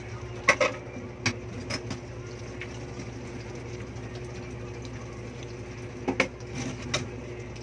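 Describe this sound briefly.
Dishes and utensils clinking and knocking against each other and the stainless steel sink during hand dishwashing.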